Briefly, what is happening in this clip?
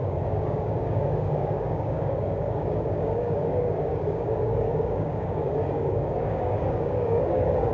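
Several dirt late model race cars' V8 engines running at racing speed as the field laps the track, heard as a steady drone whose pitch wavers a little up and down.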